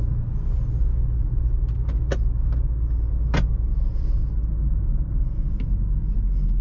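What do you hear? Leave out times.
Jeep Avenger's 1.2 turbo petrol engine and its tyres on the road, a steady low rumble as the car drives along. Many short sharp clicks and knocks are scattered through it.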